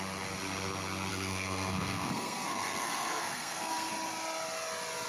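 ALZRC Devil 380 FAST electric RC helicopter in flight: the whine of its electric motor and the noise of its rotor blades, steady over a haze. A low hum drops out a little over two seconds in, and the whine falls in pitch through the middle as the helicopter passes.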